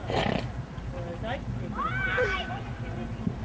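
A young child's wordless high-pitched cry, rising and then held briefly, about one and a half seconds in, over steady outdoor background noise. It follows the tail end of a laugh.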